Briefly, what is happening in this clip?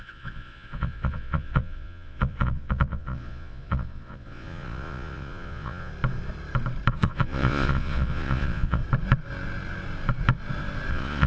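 ATV (quad) engine running as the machine is ridden over a dirt trail, its pitch rising and falling as the throttle is worked, with frequent sharp knocks and rattles from bumps.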